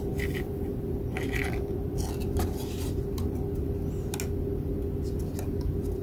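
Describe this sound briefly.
Stiff Kent paper card being creased and folded by hand.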